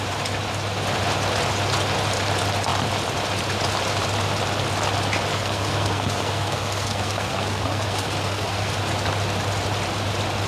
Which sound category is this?
Soundscapes > Nature